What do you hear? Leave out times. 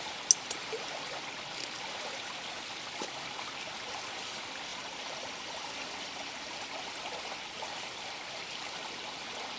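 Steady rush of a shallow, rocky stream, with a few faint clicks.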